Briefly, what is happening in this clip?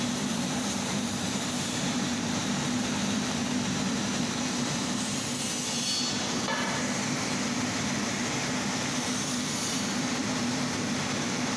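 Compact blown film plant running: a steady machine din with a constant low hum underneath.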